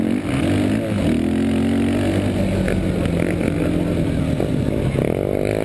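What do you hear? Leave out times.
Yamaha Warrior 350 ATV's single-cylinder four-stroke engine running hard and heard from on board, its pitch rising and falling as the throttle is opened and closed over the dirt course.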